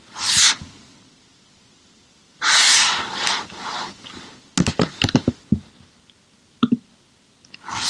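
Computer keyboard keys and mouse clicking in short quick clusters, with several soft rushes of breath-like noise close to the microphone in between.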